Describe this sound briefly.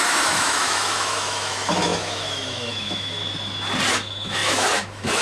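Sanding block rubbing in strokes along the edge of an OSB panel.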